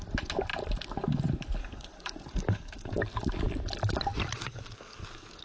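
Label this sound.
water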